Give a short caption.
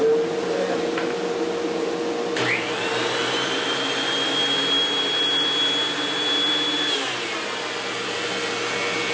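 A dust collector motor spins up, rising in pitch.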